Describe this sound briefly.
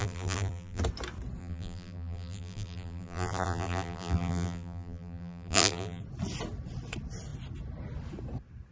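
Handling noises of things being moved about and packed at a desk: paper and packaging rustling, scraping and light knocks.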